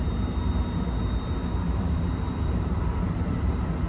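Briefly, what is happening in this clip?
JR West 223 series 2000-subseries electric motor car (MoHa 222, Toshiba IGBT VVVF inverter) running at speed, heard inside the car.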